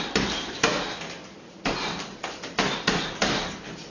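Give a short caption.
Boxing gloves punching a hanging heavy bag, the blows landing in quick bursts of several at a time with short gaps between them.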